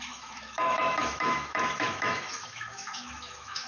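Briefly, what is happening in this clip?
Wooden spatula stirring chunks of pork and boiled eggs through thick soy braising liquid in a granite-coated pan, giving wet sloshing and light scraping.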